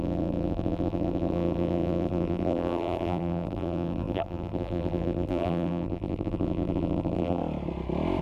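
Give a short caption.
Dirt bike engine running at a steady pitch.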